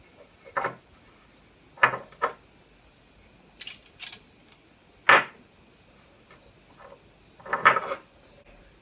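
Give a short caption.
Short sharp clicks and knocks of small neodymium magnets being handled and dropped through upright aluminium foil rolls onto a wooden bench.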